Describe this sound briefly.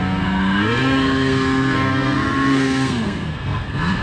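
Snowmobile engine being ridden hard on and off the throttle.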